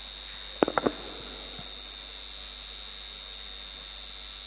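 Steady high-pitched electrical whine over a faint mains hum from the church sound system, with a quick run of three or four clicks about a second in.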